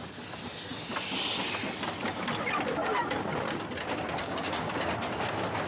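Small narrow-gauge steam locomotive on the move, with a hiss of escaping steam about a second in, and its train of tipper wagons clanking and rattling past over the rails.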